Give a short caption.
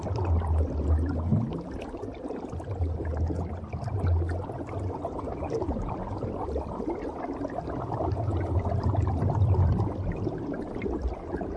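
Scuba diver breathing through a regulator under water.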